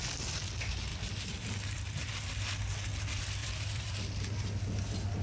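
Thin plastic bag crinkling and crackling irregularly as a hand wrapped in it handles food, over a steady low hum.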